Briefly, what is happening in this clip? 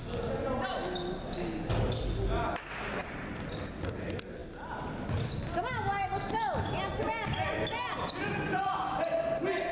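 Basketball being dribbled on a hardwood gym floor during a game, with repeated bounces and players' footsteps, mixed with voices calling out in the large echoing gym.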